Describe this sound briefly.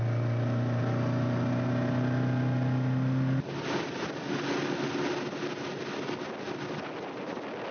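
Boat engine running steadily.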